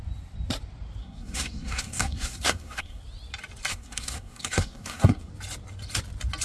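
Irregular clicks and scrapes of garden hand tools at work while a lawn edge is laid out and cut, with one louder thud about five seconds in.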